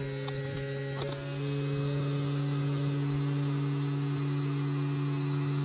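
Electric fuel transfer pump running with a steady hum while diesel is pumped into the excavator's tank, growing slightly louder about a second in.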